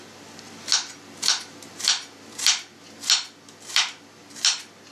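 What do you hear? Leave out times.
Kitchen knife chopping onion on a plastic cutting board.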